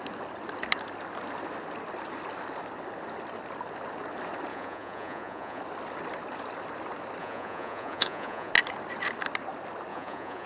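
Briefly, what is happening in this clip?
Steady rush of a fast-flowing river current.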